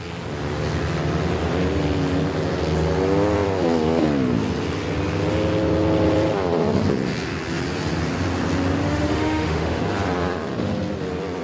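Dirt bike engines revving hard, pitch climbing and then dropping sharply about four and six and a half seconds in as the throttle is shut or the gear changes, over a steady lower engine drone.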